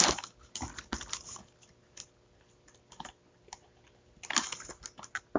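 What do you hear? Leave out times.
A homemade paper infinity cube being flipped and folded in the hands: irregular bursts of paper crinkling and light clicks.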